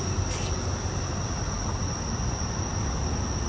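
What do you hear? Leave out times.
Low rumble of passing traffic that swells and fades, with a thin steady high-pitched tone throughout.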